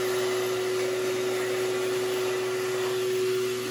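Hand dryer built into an all-in-one washbar faucet blowing steadily: a rush of air with a steady motor whine.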